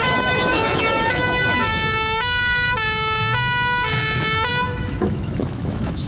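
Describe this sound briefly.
Two-tone emergency-vehicle siren, of the kind fitted to a fire engine, alternating between a high and a low note.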